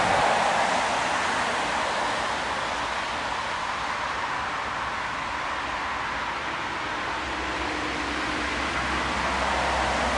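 Achenseebahn steam rack locomotive approaching under steam: a steady rushing hiss of steam, with a low rumble joining about seven and a half seconds in.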